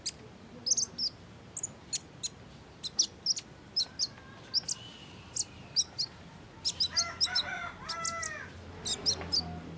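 Caged kolibri ninja (van Hasselt's sunbird) chirping: many short, sharp, high notes in quick irregular runs. A lower call from another bird comes in about six and a half seconds in.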